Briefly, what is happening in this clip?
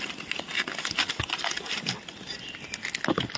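Dry leaf litter rustling and crackling, with scattered sharp snaps and ticks.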